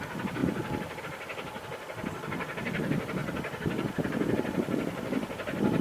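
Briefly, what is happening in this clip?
Vale of Rheidol narrow-gauge 2-6-2 tank locomotive No.9 working its train along the valley side, heard from a distance: a steady run of exhaust beats and steam hiss that swells and fades in waves.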